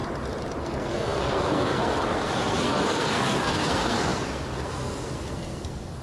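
Ocean surf breaking on the beach: a wave builds, peaks about three to four seconds in, then fades as it washes out. Wind rumbles on the microphone underneath.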